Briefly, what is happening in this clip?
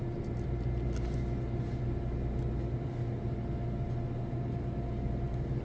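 Steady low machine hum with a few steady tones in it, unchanging throughout. A few faint taps and clicks come from small plastic bearings and a screwdriver being handled on a steel counter.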